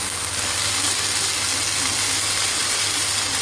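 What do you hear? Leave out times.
Stir-fry of tempeh, tofu and vegetables sizzling steadily in a frying pan with a splash of added water, stirred with a slotted metal spoon.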